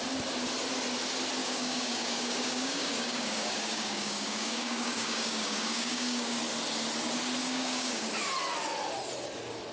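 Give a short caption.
Case IH super stock diesel pulling tractor with a turbocharged engine under full load on a pull.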